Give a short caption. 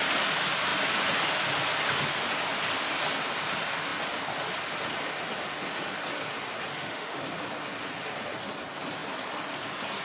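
H0-scale model train running on the layout, its wheels rolling on the rails with a steady hiss and rattle over a low rumble.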